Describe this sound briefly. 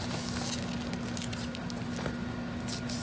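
Paper and plastic binder sleeves being handled.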